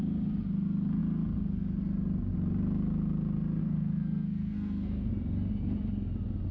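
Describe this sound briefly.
Kawasaki Brute Force 650i ATV's V-twin engine running under varying throttle while plowing snow.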